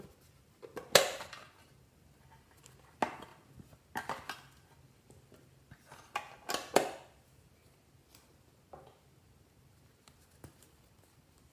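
Hard Hello Kitty case being handled and opened close to the microphone: a series of sharp clicks and knocks, the loudest about a second in and another cluster around six to seven seconds, then a few faint clicks near the end as a hand-cream tube is handled.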